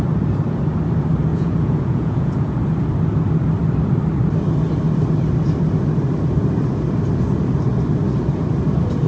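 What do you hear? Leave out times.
Steady drone of an Airbus A330-300 airliner's GE CF6 engines and airflow heard inside the cabin, with a low hum.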